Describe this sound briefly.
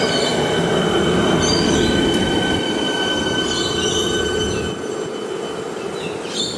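Electric suburban train running past on the rails.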